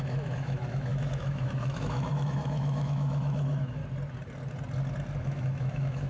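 Procharger-supercharged 440 cubic-inch (7.2 L) big-block V8 of a 1972 Plymouth 'Cuda running at low speed through its exhaust as the car creeps away. The engine note is steady and does not rev, and it grows a little quieter about three and a half seconds in as the car moves off.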